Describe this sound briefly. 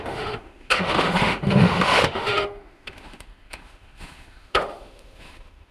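A ladle stirring and scraping chicken curry in a large cooking pot.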